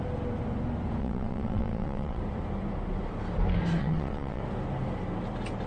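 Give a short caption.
Scania truck driving.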